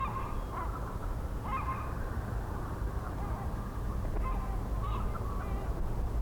gager: hafen - the city, the country & me: harbour
recorded on landing stage in the port; seagulls and other busy birds
the city, the country & me: march 6, 2013
6 March 2013, ~17:00